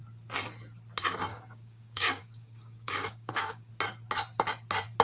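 A cooking utensil scraping against a metal frying pan as the cooked shredded chicken is pushed out onto a plate, in a series of short scrapes that come quicker toward the end, over a steady low hum.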